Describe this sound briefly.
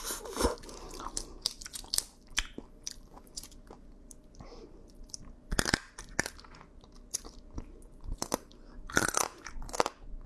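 Close-up eating of a cooked crab: irregular crunching and cracking as the shell and legs are bitten, mixed with wet chewing.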